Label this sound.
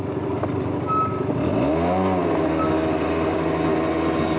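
motorcycle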